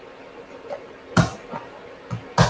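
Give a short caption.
A kitchen knife cutting garlic cloves on a cutting board.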